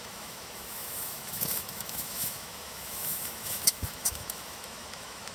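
Railway station ambience: the steady rumble and hiss of an electric passenger train pulling away into the distance, with a few short sharp clicks and knocks, the loudest a pair just before four seconds in.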